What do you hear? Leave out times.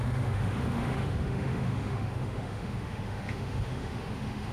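An SUV's engine and tyres as it drives away.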